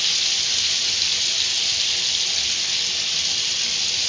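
Flour-and-egg-coated chicken pieces deep-frying in a pot of hot oil: a steady, even sizzle.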